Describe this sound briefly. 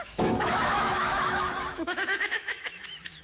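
Laughter: runs of quick, rapidly repeated snickering.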